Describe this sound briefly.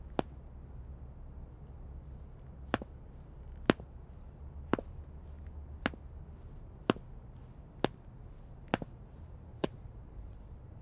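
Slow footsteps on a hard wooden floor.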